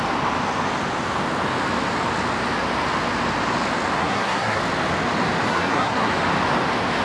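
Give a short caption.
Steady road traffic noise.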